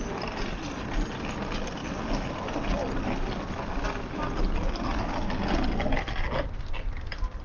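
City street ambience: traffic and people's voices mixed together, with a steady low rumble underneath.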